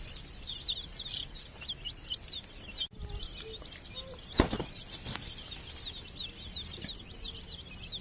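Chicks peeping continuously, many short high-pitched peeps, with a brief gap about three seconds in and a single sharp knock shortly after.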